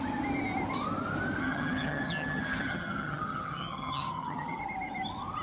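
Fire ladder truck's siren wailing, one tone that rises and then falls slowly, starting to rise again near the end, over the low rumble of the moving truck.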